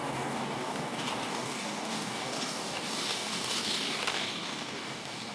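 Outdoor street ambience: a steady wash of distant traffic noise, with a few faint short high beeps.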